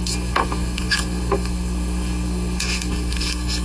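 Small clicks and light ticks of the PTS200 soldering iron's metal parts being taken apart by hand and set down: a few single clicks in the first second and a half, then a quick run of light ticks near the end.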